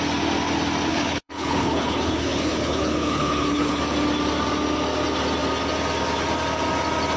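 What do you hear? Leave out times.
The small motor of a miniature model thresher machine running steadily while it threshes grain, a humming whine whose pitch wavers slightly.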